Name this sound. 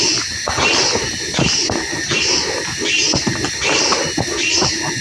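insects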